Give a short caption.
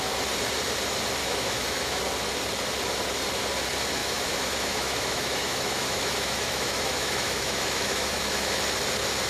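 Cessna 152's four-cylinder Lycoming engine and propeller running steadily in cruise flight, heard as a constant drone with the rush of airflow.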